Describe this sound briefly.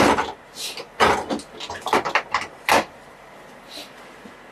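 Thermo King reefer unit's front access doors being pushed shut and latched.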